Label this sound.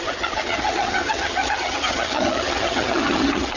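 pigeon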